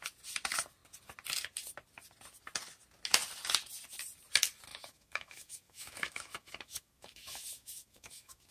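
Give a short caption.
Origami paper rustling and crinkling in the hands as it is folded and creased, in irregular bursts with short pauses between them.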